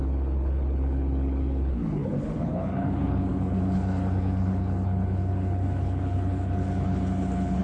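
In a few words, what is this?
engine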